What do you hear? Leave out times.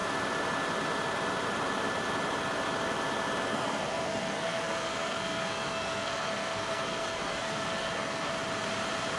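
Tour helicopter in flight, heard from inside the cabin: a steady engine and rotor drone with a constant whine running through it.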